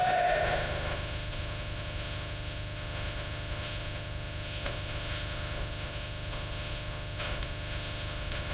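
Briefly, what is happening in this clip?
Airsoft gunfire.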